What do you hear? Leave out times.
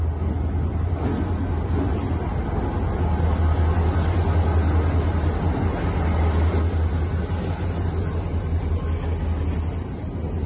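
Lake State Railway diesel-electric freight locomotive approaching and passing close by.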